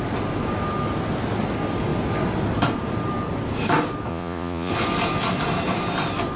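Steady city traffic rumble, with a couple of sharp knocks from tool work on a payphone's metal housing, around the middle. Near the end a loud hiss lasts about a second and a half.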